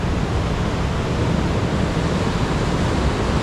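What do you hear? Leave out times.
Surf on a rocky North Atlantic shore: a steady, even rushing noise with no single wave standing out.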